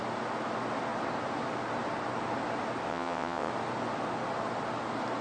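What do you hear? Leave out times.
Steady background noise.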